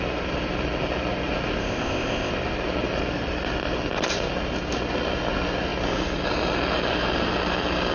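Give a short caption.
Radio receiver hissing with static between stations, the noise shifting a little in tone.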